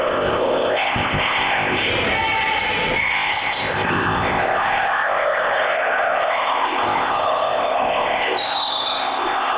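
A basketball bouncing on a hardwood gym floor during a game, amid steady, indistinct voices of players and spectators.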